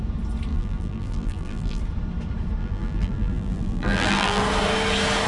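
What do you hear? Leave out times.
Train rumble in a small toilet cubicle with scattered light clicks.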